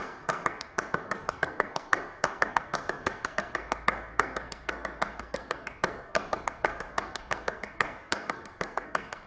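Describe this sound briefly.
Hands clapping.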